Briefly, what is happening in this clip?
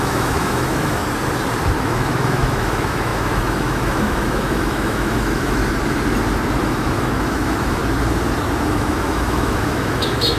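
Road traffic driving through a flooded street: motor vehicle engines running and tyres swishing and splashing through the floodwater in a steady rush of noise.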